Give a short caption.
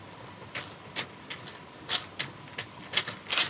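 Baking paper crinkling and crackling under fingertips as soft pizza dough is pressed and spread out on it.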